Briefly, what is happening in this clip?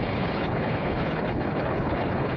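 Steady wind rush on the microphone and road noise of a vehicle riding along a paved road, with two short high-pitched horn blasts.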